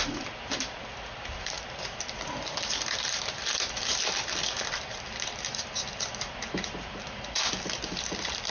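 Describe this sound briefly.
Trading-card pack wrappers crinkling and tearing as packs of 2018 Elite football cards are opened and handled. The crackling is faint and continuous, with a few sharper snaps.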